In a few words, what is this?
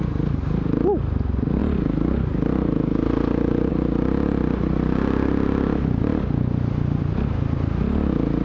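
motorcycle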